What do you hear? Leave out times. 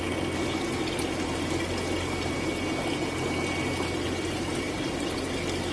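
Steady running water with a low hum from the circulation of a fish-rearing tank, water trickling and pouring without a break.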